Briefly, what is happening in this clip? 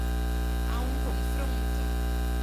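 Loud, steady electrical mains hum with a stack of even overtones, typical of a ground-loop hum in the sound system or recording feed. Faint distant chatter lies underneath.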